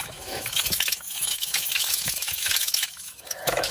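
Close handling noise from the camera being moved against hair and clothing: a dense run of rustling and small clinking clicks, easing briefly about three seconds in.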